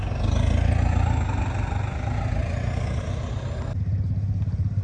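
Swaraj 963 FE tractor's diesel engine running steadily at low revs. About four seconds in the sound turns duller, leaving a fast, even low chugging.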